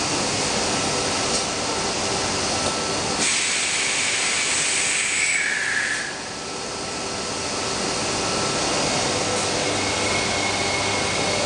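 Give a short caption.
HOMAG CNC woodworking machining center running with a steady, loud rushing noise while its tool head moves over the table.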